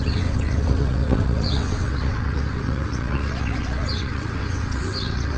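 Maruti Suzuki Wagon R's engine running with a steady low hum as the car creeps slowly forward. A bird gives short high chirps every second or so.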